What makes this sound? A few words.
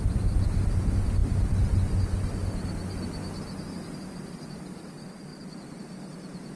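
wind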